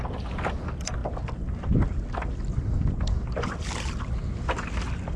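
Kayak moving on open water: wind on the microphone rumbles steadily, water washes against the hull, and there are scattered light clicks and knocks from gear on the boat.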